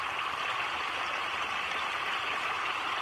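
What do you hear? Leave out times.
Heavy rain falling on a creek's surface and the surrounding leaves, a steady, even hiss with no thunder.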